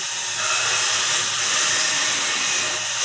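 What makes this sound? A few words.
bandsaw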